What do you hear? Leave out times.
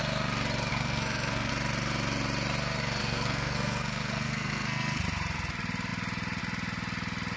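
Two-wheel tiller's single-cylinder petrol engine running steadily while the machine is stuck in soft, waterlogged mud.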